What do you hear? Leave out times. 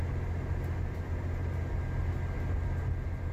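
Alexander Dennis Enviro400 MMC double-decker bus heard from inside the passenger saloon while cruising at speed: a steady, loud low rumble of engine drone and road noise.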